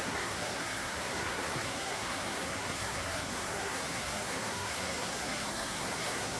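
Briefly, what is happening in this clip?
A rocky brook cascading over boulders and small falls: a steady roar of rushing, splashing water.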